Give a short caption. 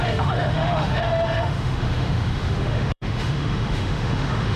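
Busy street ambience: a steady low rumble of motorbike and car traffic under a hubbub of nearby voices.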